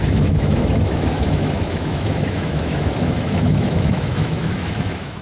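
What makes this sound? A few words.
rain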